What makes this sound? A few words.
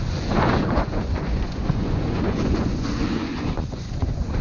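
wind noise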